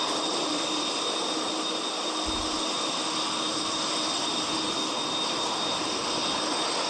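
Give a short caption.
Jet engines of a FedEx three-engined wide-body freighter running at taxi power: a steady whine over a low hum that swells a little now and then as the jet rolls and turns.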